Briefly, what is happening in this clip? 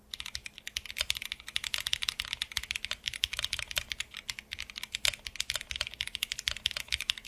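Monsgeek M1 75% mechanical keyboard being typed on as a sound test. It is built with stock unlubed switches on its polycarbonate plate, with a PE foam sheet, all the included foams and painter's tape to cure a hollow case resonance. Rapid, continuous clacky keystrokes.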